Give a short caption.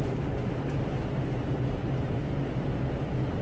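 Steady low rumble of a moving car heard from inside the cabin: engine and tyres on a snow-covered road.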